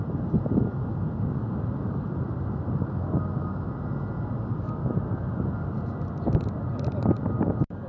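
Wind buffeting the microphone in gusts over a steady low rumble, with a few sharp knocks about six and a half to seven and a half seconds in. The sound drops out for an instant near the end.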